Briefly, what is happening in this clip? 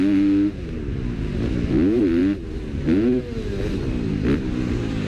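Motocross bike engine heard from on the bike while racing, revving up and down over and over as the rider opens and closes the throttle through the track, with clatter and knocks from the bike over the rough dirt.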